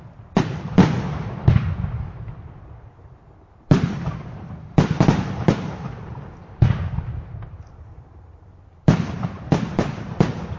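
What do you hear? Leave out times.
Aerial firework shells bursting in a display: a series of sharp bangs, some single and some in quick clusters of two to four, each trailing off in a long fading echo.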